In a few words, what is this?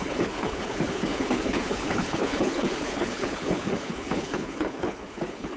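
rumble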